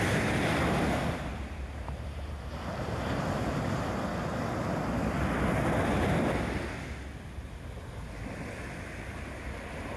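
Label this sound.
sea waves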